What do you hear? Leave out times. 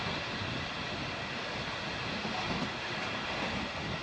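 Metre-gauge passenger train running steadily at speed: an even rumble of wheels on rail with a rush of air.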